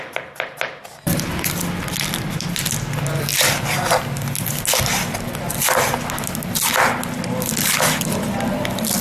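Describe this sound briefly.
Chef's knife chopping on a cutting board.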